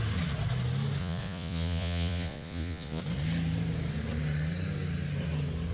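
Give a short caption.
Engine of a modified GAZ-69 4x4 off-road competition vehicle revving and labouring through mud, its pitch repeatedly rising and falling with throttle.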